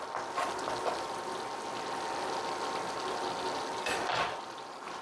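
Kitchen knife chopping soft roasted garlic on a plastic cutting board: a few light taps in the first second, then two sharper strokes on the board about four seconds in, over a steady hiss like a pot of chili simmering.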